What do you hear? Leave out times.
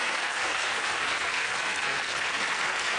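Audience applauding.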